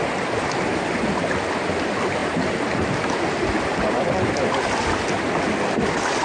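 Steady rushing of river current around a small boat, with a short sharp sound about five and a half seconds in.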